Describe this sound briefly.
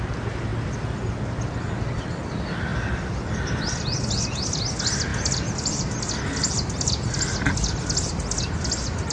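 Outdoor hillside ambience.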